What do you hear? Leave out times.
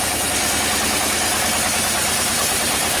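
Sawmill band saw running steadily while its blade rips lengthwise through a crooked teak log.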